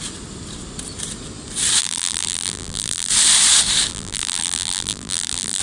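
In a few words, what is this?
plastic bag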